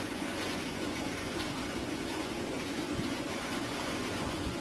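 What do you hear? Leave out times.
Maple sap pouring from a plastic bucket into a metal collecting tank: a steady gushing splash of liquid hitting liquid and sheet metal as the bucket empties.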